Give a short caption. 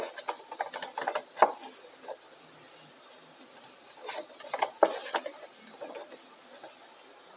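Handling noise of a cardboard Funko Pop box with a clear plastic window being turned over in the hands.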